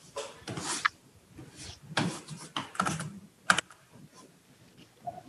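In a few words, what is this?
stylus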